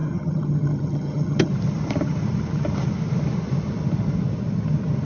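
Steady low background hum, with one soft click of stainless-steel cutlery set down on a cloth-covered table a little under one and a half seconds in, followed by two fainter clicks.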